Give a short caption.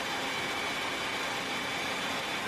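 Cordless Milwaukee impact driver running at steady speed with a high whine, spinning a small DC motor used as a generator that drives only a defroster's indicator light, so there is almost no load on it.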